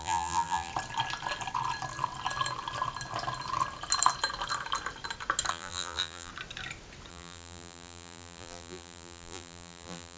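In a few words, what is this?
liquid pouring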